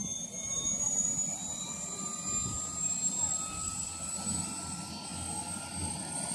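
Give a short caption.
Helicopter turbine engine spooling up during start: a whine that rises slowly and steadily in pitch over a low rumble from the slowly turning main rotor.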